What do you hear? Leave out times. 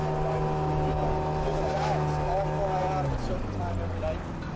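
Small open boat's motor running steadily at cruising speed with water rushing along the hull.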